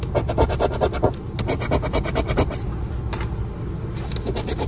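A coin scratching the coating off a lottery scratch-off ticket in quick repeated strokes.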